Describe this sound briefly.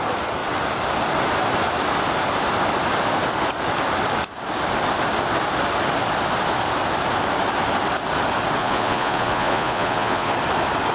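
Flash-flooded creek rushing over rock ledges in muddy rapids.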